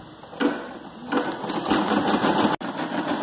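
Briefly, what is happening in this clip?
Brother PE460LDV embroidery machine stitching.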